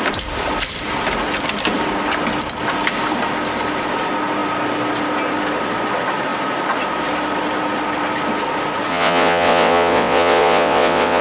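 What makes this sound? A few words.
shredder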